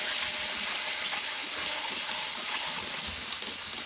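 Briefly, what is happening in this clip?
N-gauge model train running on its track.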